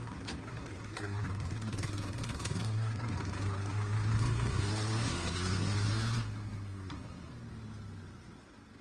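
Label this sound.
tractor engine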